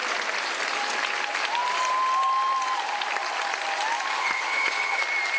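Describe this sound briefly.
Theatre audience applauding steadily at a curtain call.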